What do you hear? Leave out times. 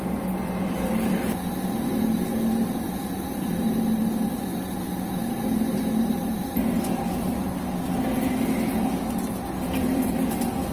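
CNC vertical lathe turning a large SS400 steel ring with a carbide insert: a steady low machine hum with the continuous noise of the cut over it.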